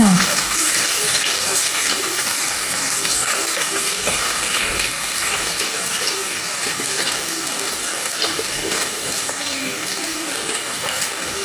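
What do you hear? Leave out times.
Sliced shallots, garlic and ginger sizzling in hot oil in a clay pot, with small clicks of pieces being added and stirred; the sizzle slowly dies down.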